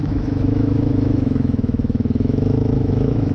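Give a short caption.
Yamaha Raptor 660 ATV's single-cylinder four-stroke engine running under load, with the pitch rising and falling several times as the rider works the throttle and gears.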